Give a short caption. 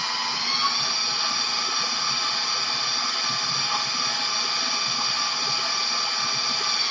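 A 20-year-old KitchenAid stand mixer's motor runs with a steady whine while it stirs dry ingredients in its bowl.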